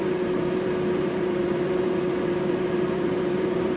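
Steady room tone: an even hiss with a constant faint hum tone underneath, unchanging throughout.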